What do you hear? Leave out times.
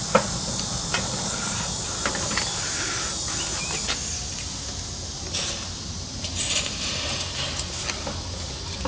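Light metal clicks and taps as wire-mesh roasting baskets are seated onto the mounts of an auto-rotating charcoal grill, over a steady low hiss.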